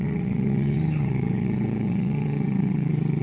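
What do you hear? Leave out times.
A small engine running steadily at an even speed, loud and close.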